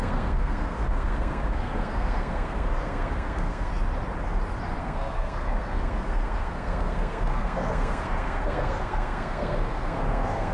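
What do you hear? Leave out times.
Outdoor city ambience: a steady low rumble of distant traffic.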